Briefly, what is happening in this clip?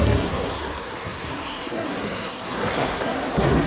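Radio-controlled racing trucks on the track.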